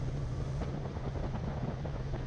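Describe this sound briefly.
Outboard motor of a small open boat running steadily under way, a constant low drone, with wind buffeting the microphone.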